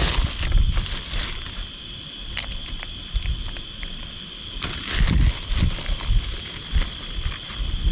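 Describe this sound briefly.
Food prep by hand.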